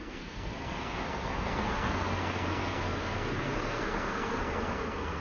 Nikoloyamskaya Ulitsa, Moskva, Russia - cold II